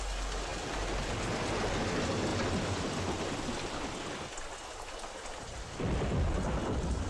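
Heavy rain pouring down steadily, with low thunder rumbling underneath that swells about five and a half seconds in.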